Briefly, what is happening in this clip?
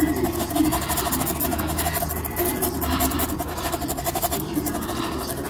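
Paintbrush rubbing faintly on fabric, blending paint in small scrubbing strokes, over a low steady background hum.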